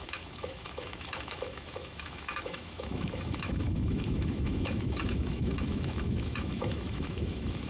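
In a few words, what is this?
frog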